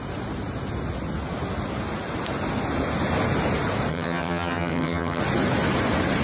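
Muddy floodwater rushing and churning through a flooded street and a walled channel: a steady, loud noise of fast-moving water that grows louder about two and a half seconds in.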